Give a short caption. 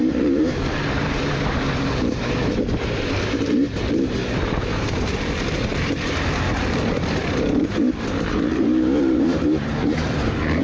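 Two-stroke dirt bike engine revving up and down continuously under a working throttle.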